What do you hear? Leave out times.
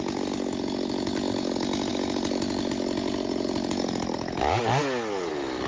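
Stihl MS 250 two-stroke chainsaw at full throttle, cutting through a cherry trunk with a sharp chain; the engine note sags and recovers under load.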